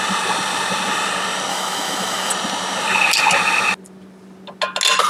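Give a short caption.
Handheld heat gun blowing.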